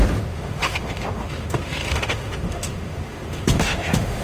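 Handling noise inside a classic car's interior: a loud thump at the start, a few light clicks, and a sharp double click near the end.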